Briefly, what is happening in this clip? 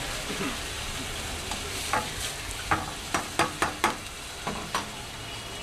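Water poured into a hot steel wok, sizzling over the steady hiss of a gas burner.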